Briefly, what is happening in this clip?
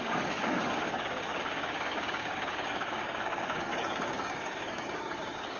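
Diesel engines of a JCB 3DX backhoe loader and a John Deere tractor running together while soil is loaded.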